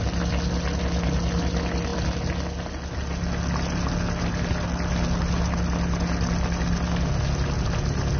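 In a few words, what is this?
water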